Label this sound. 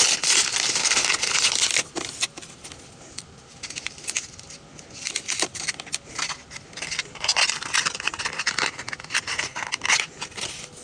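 plastic bag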